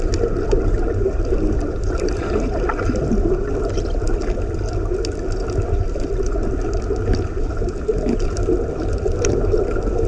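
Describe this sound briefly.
Underwater ambience heard with the microphone submerged: a steady low rush of moving water, with many faint scattered clicks and a few louder knocks.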